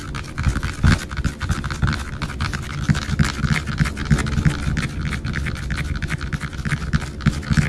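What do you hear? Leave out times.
Fingertips scratching and rubbing a plastic-wrapped cardboard box, with soft crinkling of the cellophane wrap and a few sharper ticks. Faint and continuous.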